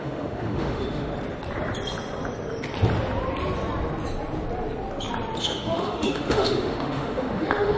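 Celluloid-type table tennis ball knocking off bats and the table: a handful of sharp, irregular clicks, most of them in the second half. Under them is a murmur of voices echoing around a large hall.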